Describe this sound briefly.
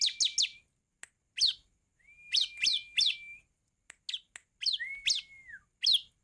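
Bar-winged prinia (ciblek) calling.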